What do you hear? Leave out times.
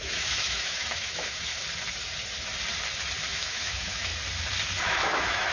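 Shredded cabbage and brinjal tipped into hot oil with a dried red chilli tempering in a kadhai over a wood-fired clay stove, sizzling loudly.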